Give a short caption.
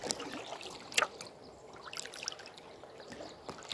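Canoe paddle working calm river water: irregular small splashes and trickling drips with no steady rhythm.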